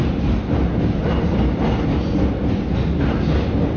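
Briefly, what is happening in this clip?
Seoul Subway Line 1 electric train heard from inside the carriage running through a tunnel: a steady rumble with wheels clattering over the rails.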